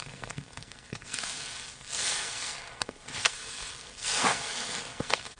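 Soap-soaked sponges squeezed by hand in thick dish-soap suds: several wet squelches with hissing, crackling foam and a few sharp clicks, loudest a little over a second in, around two seconds in, and again past four seconds.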